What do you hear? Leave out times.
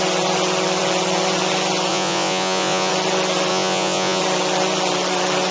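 DJI Mavic 2 Zoom quadcopter's propellers and motors running close beneath the camera: a steady pitched drone of several tones.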